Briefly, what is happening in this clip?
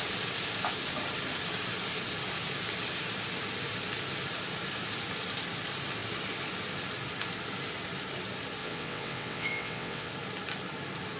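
Chopped onion, capsicum and green chilli sizzling steadily in hot oil in a non-stick frying pan, stirred with a wooden spatula.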